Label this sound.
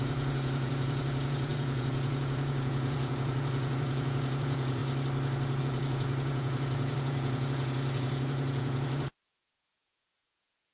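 vehicle engine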